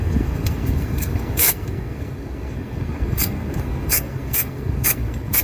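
Short hissing puffs from an aerosol spray-paint can, one strong puff about one and a half seconds in, then a quicker run of about five puffs every half second or so in the second half, over a low steady rumble.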